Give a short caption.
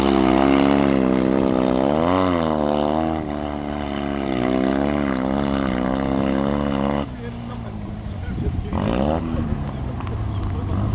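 Rally car engines revving up and down hard through the gears on a loose dirt and sand course, the pitch rising and falling again and again.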